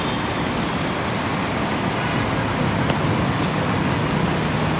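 Steady city street traffic noise, with a low engine hum coming in during the second half.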